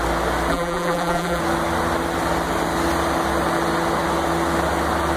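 Steady rushing drone with a constant hum from the blower fan of an inflatable tube man, mixed with the engines of Mazda Miata roadsters driving slowly past.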